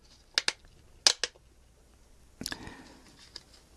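3D-printed plastic parts clicking and scraping as a tight-fitting motor bracket is pushed into the robot's body shell: two pairs of sharp clicks in the first second and a half, then softer scraping and a few light ticks.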